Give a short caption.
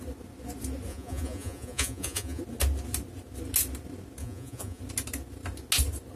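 Plastic snap-fit clips of an HP Pavilion 15 laptop's bottom case clicking and snapping loose as a thin knife pries along the seam. Many small clicks, with four louder snaps spread through, over a steady low hum.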